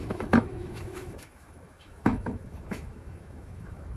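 Light knocks and taps from hands handling a plywood box and its metal fittings: two sharp knocks close together at the start, then a couple more about two seconds in.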